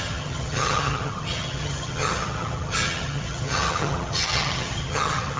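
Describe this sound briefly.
A man's sharp, forceful breaths in a quick steady rhythm, from the exertion of repeated kettlebell cleans, over a steady low hum.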